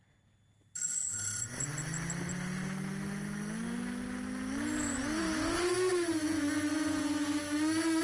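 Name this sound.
drone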